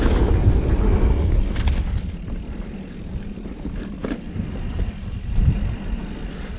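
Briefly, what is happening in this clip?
Mountain bike rolling fast down a dirt trail strewn with leaves: tyre noise on dirt and leaves with wind buffeting the microphone, swelling and easing as the bike speeds up and slows through the turns, with occasional clicks and rattles from the bike.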